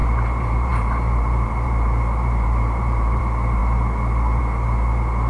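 Steady low hum with a thin high whine and even hiss, unchanging throughout: constant room or recording noise.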